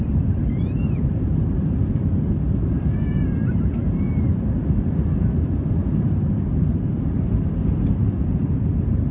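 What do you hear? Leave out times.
Airbus A320 takeoff roll heard inside the cabin.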